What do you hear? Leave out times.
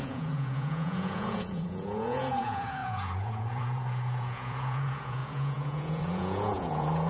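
A car engine being revved, its pitch rising and falling again and again.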